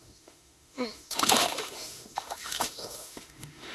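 Pond water splashing as a large tambacu is let go back into the water: a burst of splashing about a second in, then smaller sloshes.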